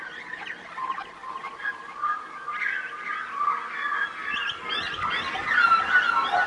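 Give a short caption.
A dense chorus of many small birds chirping and chattering at once.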